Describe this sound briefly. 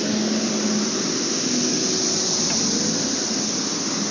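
Steady street traffic and road noise heard from a moving bicycle, with cars passing, under a constant high hiss.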